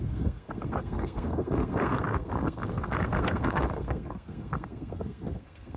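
Wind gusting over the microphone on the deck of a boat under way, in uneven buffets that are strongest in the middle and ease toward the end, with the boat's engine running underneath.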